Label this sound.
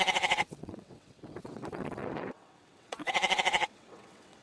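goat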